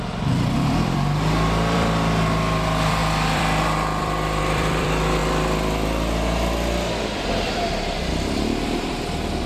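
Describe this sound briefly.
Freshly rebuilt Fiat 500 F 499cc air-cooled two-cylinder engine driving by, revving up and easing off so that its pitch climbs and drops several times.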